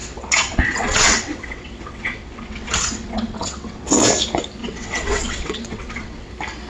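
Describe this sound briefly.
Close-up mouth sounds of eating buttered toast and pulled-pork stew: quiet chewing with a scatter of short crunches.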